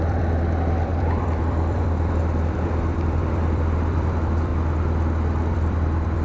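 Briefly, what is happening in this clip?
Scania 143-450's V8 diesel engine heard from inside the cab, running steadily under load at cruising speed.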